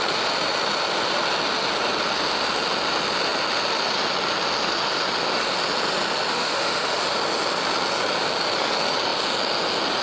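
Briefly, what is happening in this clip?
Gas torch flame burning with a steady hiss, heating brass cartridge case necks to anneal them.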